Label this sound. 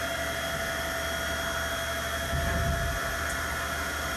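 milling machine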